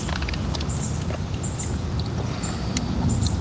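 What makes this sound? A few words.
bird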